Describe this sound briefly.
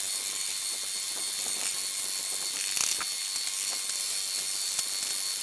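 A drill press boring through a steel bar.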